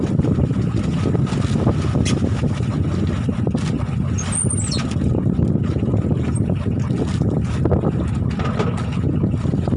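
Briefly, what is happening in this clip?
Outrigger fishing boat's engine running steadily, a loud, even low rumble with a faint steady whine, mixed with wind and the slap of rough sea.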